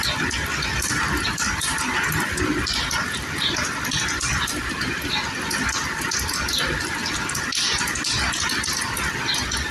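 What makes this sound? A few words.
rain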